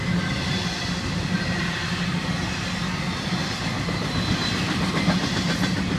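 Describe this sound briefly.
Florida East Coast Railway double-stack intermodal well cars rolling past in a continuous rumble of steel wheels on rail.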